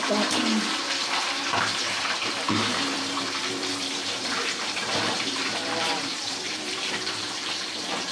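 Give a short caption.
Catfish deep-frying in hot oil in a steel wok: a steady sizzle, with metal spatula and skimmer clinks and scrapes against the wok as the fish are turned.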